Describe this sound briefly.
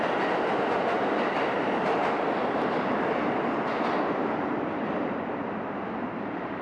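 R160A-2 subway train pulling out of a station. Its electric traction motors whine in steps rising in pitch as it accelerates, under a growing rumble of steel wheels on rail with some squeal.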